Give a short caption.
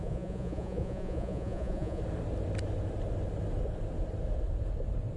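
Steady motor drone over a low rumble, typical of the electric paddlewheel aerators churning the pond.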